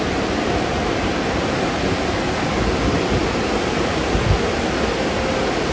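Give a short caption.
Automatic car wash tunnel running: a steady rush of spraying water and machinery.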